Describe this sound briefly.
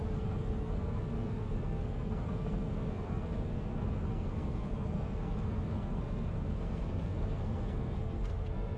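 Semi truck under way: a steady, unchanging engine drone with road noise.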